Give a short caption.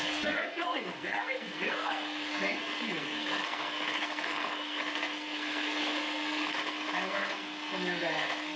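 Electric hand mixer running steadily, its beaters whisking brownie batter in a bowl.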